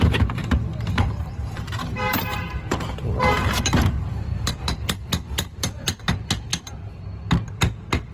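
Metal-on-metal tapping on a Volkswagen steering rack as a greased part is knocked down into the rack housing: a few scattered knocks, then from about halfway a fast run of sharp taps, around four or five a second.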